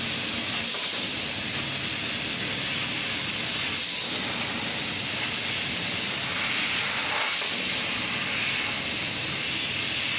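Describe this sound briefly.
CNC laser cutter cutting sheet metal: a steady loud hiss of the assist-gas jet and machine running.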